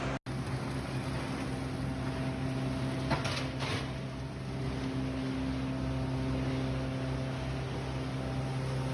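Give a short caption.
Wood hammer mill plant running.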